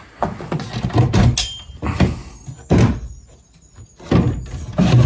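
Wooden thunks and knocks in three groups: a cluster about half a second in, one strong single knock about two and a half seconds in, and another cluster near the end, like old wooden furniture or floorboards being handled or stepped on.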